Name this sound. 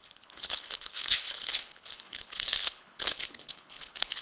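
foil wrapper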